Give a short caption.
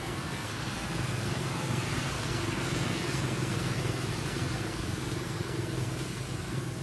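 A motor vehicle's engine running with a steady low hum.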